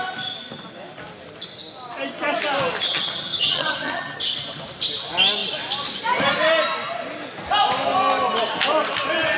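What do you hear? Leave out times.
Basketball game sounds in a large sports hall: the ball bouncing on the court among scattered knocks, with shouting voices of players and spectators several times, all carrying the hall's echo.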